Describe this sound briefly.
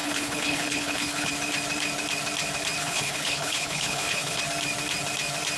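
Paper folding machine running.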